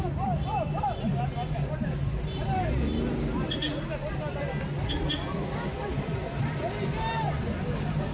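A crowd of many voices talking and calling at once, over a low steady engine hum.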